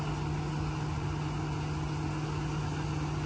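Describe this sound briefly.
P. Charoen Phatthana rice combine harvester running steadily, its engine and machinery giving a constant low hum under a wide mechanical noise.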